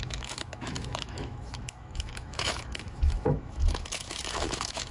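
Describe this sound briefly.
A 2021 Panini Mosaic foil card pack crinkling as it is handled and torn open.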